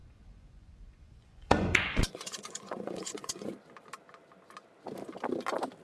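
A pool break shot about one and a half seconds in: the cue strikes the cue ball with a sharp crack and it smashes into the racked balls. After that come quick runs of pool balls clicking together, in two bursts.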